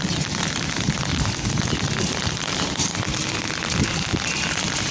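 Rain pattering on a wet concrete lane and grass, heard as a steady crackle of many small drops.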